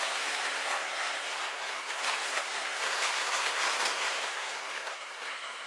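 Loaded stone wagons rolling slowly over the rails: a steady noise of wheels on track with many faint clicks and rattles.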